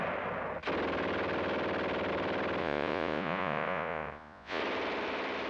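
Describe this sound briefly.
Machine-gun fire in a series of long bursts, each starting suddenly.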